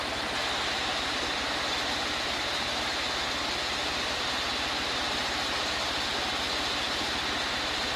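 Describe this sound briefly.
Reciprocating power hammer running at a fast, steady rate, a loud racket as a sheet-metal patch panel is fed through its dies to form a bead.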